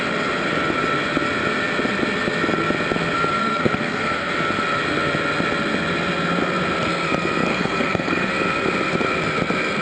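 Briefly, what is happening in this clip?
Radio-controlled Liebherr LTM 1090 scale model crane running with a steady engine-like drone as it holds and hoists a model tug.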